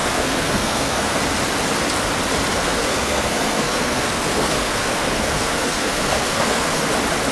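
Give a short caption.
Steady rain falling, an even hiss without let-up.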